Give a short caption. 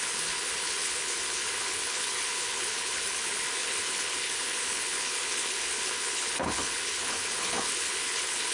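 Diced onions, bell peppers and tomatoes sizzling in an Instant Pot's stainless steel inner pot on the sauté setting.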